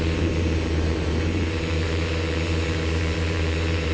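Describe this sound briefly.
Paramotor engine and propeller running steadily in cruising flight, a loud, even drone at one pitch, heard close up from the pilot's helmet.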